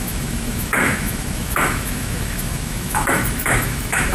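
Table tennis rally: a celluloid-type ping-pong ball clicking sharply off the paddles and the JOOLA table top about six times at an uneven pace.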